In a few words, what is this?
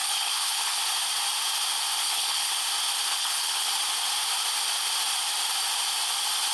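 compressed air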